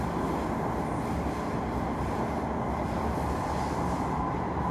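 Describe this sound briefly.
Kawasaki C151 metro train running through an underground tunnel, heard from inside the car: a steady, loud rush of wheels on rail with a continuous low hum from the traction equipment.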